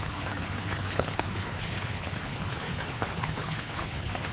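Steady rain falling on the grass and leaves, a fairly heavy drizzle, with many scattered sharp ticks of single drops.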